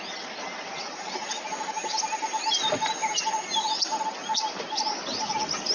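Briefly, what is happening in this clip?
Chorus of wild birds calling.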